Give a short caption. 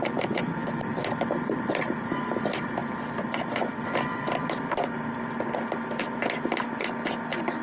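Knife chopping vegetables on a wooden cutting board, many quick uneven strikes.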